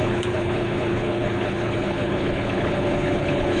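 Goggomobil's air-cooled two-stroke twin engine running steadily at cruising speed, heard from inside the small car's cabin together with tyre and road noise.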